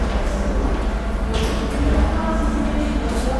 Place de Paris, Lyon, France - Couloir de parking SNCF Vaise
Dans les couloirs dune parking SNCF à Lyon Vaise (9e).
17 November 2017, ~18:00